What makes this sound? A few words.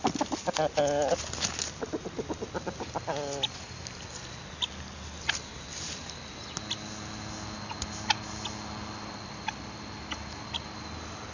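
chicken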